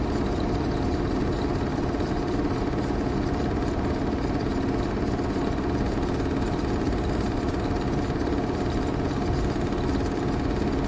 8mm Projector Close Rewind
Sound of rewinding an 8mm film reel with a "Braun Visacustic 2000 digital". Close-up recording with a Tascam DR-05
noise, motor, super8, projector, machine, mechanical, 8mm, film